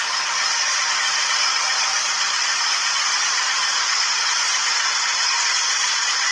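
OO gauge model trains running on the layout: a steady, thin mechanical rattle and hiss. About six seconds in, a steady high tone joins and the sound grows louder.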